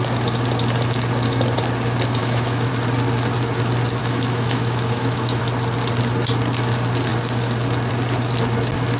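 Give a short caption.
Battered calamari rings deep-frying in hot oil in a pan, a steady sizzle and crackle over a low hum. A few sharp clinks and knocks cut through.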